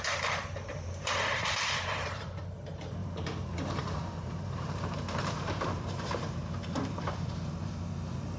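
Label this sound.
demolition machine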